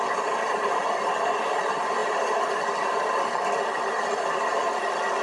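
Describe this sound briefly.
Steady whirring running noise of a garden-railway model train travelling along its track, an even hiss-like whir with no distinct clicks or changes.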